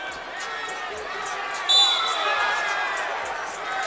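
Basketball arena crowd noise with shoes squeaking and a ball bouncing on the court. About halfway through, a referee's whistle blows shrilly for a foul, fading out over about a second.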